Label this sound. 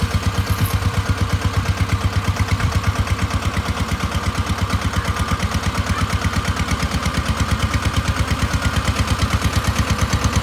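tractor engine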